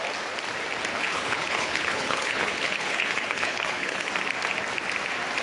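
A hall full of people applauding, a dense steady clapping of many hands.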